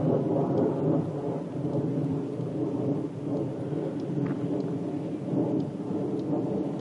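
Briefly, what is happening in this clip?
Fighter jet flying high overhead.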